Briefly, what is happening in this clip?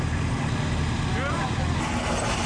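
A vintage Cadillac convertible's engine running steadily at low speed as the car rolls slowly past, with people talking in the background.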